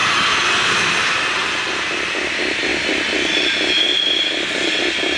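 Steady whirring of small electric motors from a model railway layout, joined about halfway by a fast, even pulsing of roughly four to five beats a second.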